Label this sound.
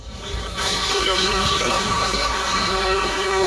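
power tool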